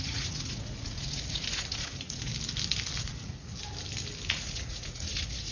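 Water spraying from a garden hose onto vegetable plants: a faint steady hiss with light crackling, and one sharp click about four seconds in.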